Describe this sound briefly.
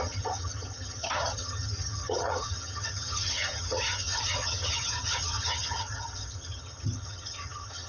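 Tomato and roasted-onion paste sizzling in oil in a frying pan, with a spatula scraping and knocking against the pan now and then.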